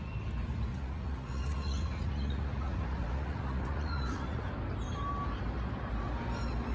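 Outdoor ambience: a steady low rumble with birds calling briefly a few times over it.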